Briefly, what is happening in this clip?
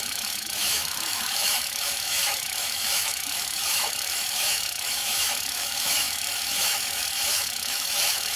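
Penn 130H single-speed fishing reel being cranked steadily by hand.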